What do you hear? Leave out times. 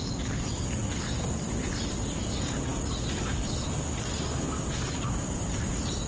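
Steady high-pitched insect drone, like crickets.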